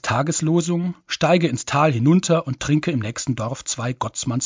Produktion: Deutschlandradio Kultur/Norddeutscher Rundfunk 2009